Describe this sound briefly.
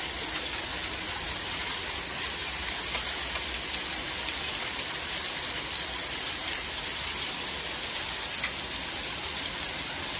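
Small hailstones falling steadily, a dense even patter.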